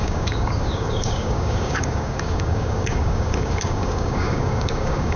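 Light, scattered metal clicks, about ten in all at uneven intervals, from a steel lock pick probing and setting the pins of a Master Lock Street Cuffs tubular lock; the lock is still shut, with pins left to set.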